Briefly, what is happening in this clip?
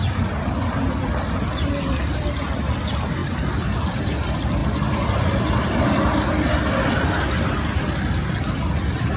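Steady outdoor background noise.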